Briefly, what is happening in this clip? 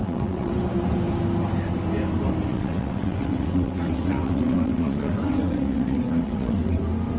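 Volvo B6LE single-deck bus's diesel engine and drivetrain heard from inside the saloon on the move, with road rumble underneath.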